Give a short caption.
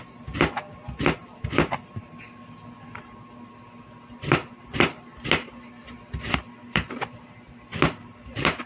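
Cleaver slicing a peeled cucumber into rounds on a plastic cutting board.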